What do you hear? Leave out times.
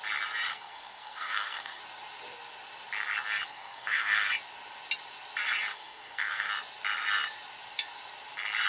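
Handheld rotary tool running with a steady high whine, its small bit chamfering the port edges of a Yamaha CT2 175 two-stroke cylinder in many short grinding strokes, each a brief rasp.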